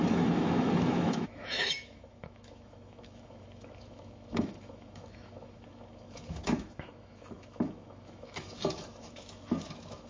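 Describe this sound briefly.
Power XL air fryer's fan running steadily.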